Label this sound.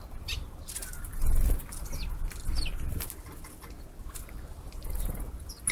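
birds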